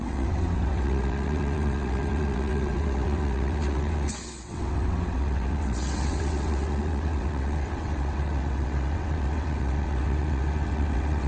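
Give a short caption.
Mack LE front-load garbage truck's diesel engine revving under hydraulic load as the Curotto Can arm lifts.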